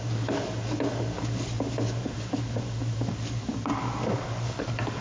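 Cross-head screwdriver turning out a screw from a car's plastic door panel: light, scattered clicks and ticks about every half second, with a sharper cluster of clicks near the end, over a steady low hum.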